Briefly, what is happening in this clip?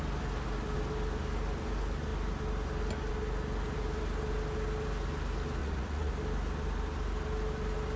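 A fishing boat's engine running steadily at constant speed, a loud even drone with a steady hum over a low rumble.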